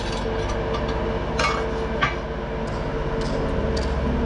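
Forge fire burning hard, a steady rumble and hum with a few sharp crackles from the burning fuel.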